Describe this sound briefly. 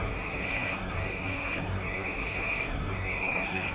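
Peregrine falcon chicks' food-begging calls.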